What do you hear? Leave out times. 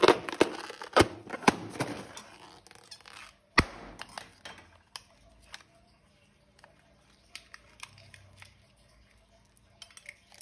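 Balloon slime being handled and squished.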